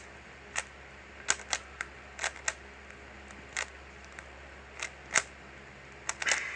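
A 3x3 Rubik's cube being turned fast by hand: irregular sharp clicks as its plastic layers snap round, with a quick flurry of turns near the end.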